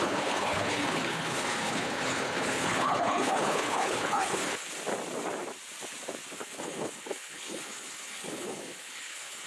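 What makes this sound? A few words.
pool fountain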